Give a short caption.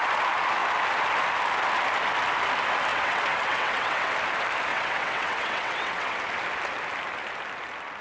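A group of people applauding.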